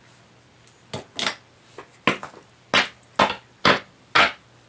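About seven sharp taps on a tabletop, the last four evenly spaced about half a second apart.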